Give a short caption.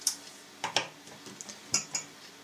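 Clear plastic lid being fitted and locked onto the stainless steel bowl of a bowl cutter: a series of irregular clacks, knocks and metallic clinks.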